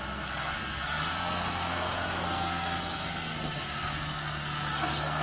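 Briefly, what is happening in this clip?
Diesel engine of a piece of heavy earthmoving equipment running steadily.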